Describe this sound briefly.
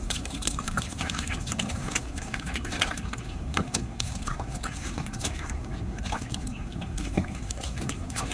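Shallow muddy water trickling and dripping with many small irregular splashes, as a fish moves in the water of a mud fish trap.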